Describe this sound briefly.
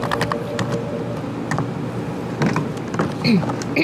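Typing on a computer keyboard.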